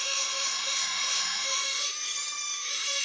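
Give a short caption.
Dremel rotary tool with a small grinding stone bit sharpening the steel teeth of a bandsaw blade: a high, steady whine.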